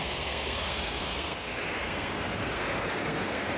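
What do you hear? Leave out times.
High-pressure water jet from a QPT by StarQ QT-30 commercial pressure washer spraying onto a car's windshield and bonnet: a steady hiss of spray and splashing water.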